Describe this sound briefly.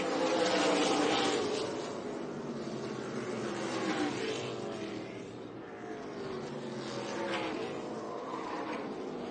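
A pack of NASCAR K&N Pro Series West V8 stock cars racing past, their engines rising and falling in pitch as they accelerate and brake through the turns.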